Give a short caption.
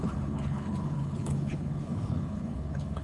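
A boat's engine running with a steady low drone, with a few short sharp knocks over it.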